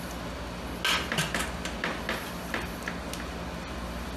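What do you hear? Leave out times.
Hog ring pliers clamping metal hog rings around the listing wire and seat springs of a bucket seat.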